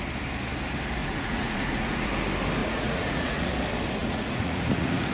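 Steady road traffic noise, growing a little louder about half a second in and then holding.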